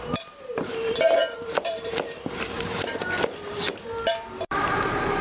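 Metal spoon clinking and scraping against an aluminium pot while thick cake batter is beaten by hand: repeated irregular clinks, each with a short metallic ring. About four seconds in it cuts off abruptly to a different background.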